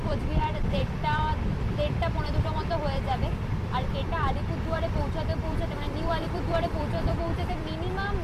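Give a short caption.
Steady rumble of a moving Indian Railways sleeper-class coach heard from inside, with indistinct voices over it.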